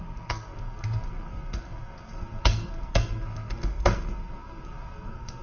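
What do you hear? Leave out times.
Typing on a computer keyboard: irregular runs of keystrokes with pauses, and a few louder key strikes, over a low steady hum.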